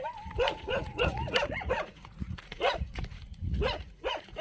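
A dog barking in quick series of short barks, several a second, with a brief pause about halfway. A thin high whine is held for about a second near the start.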